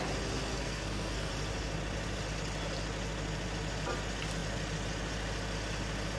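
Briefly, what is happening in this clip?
Kioti RX7320 tractor's diesel engine idling steadily.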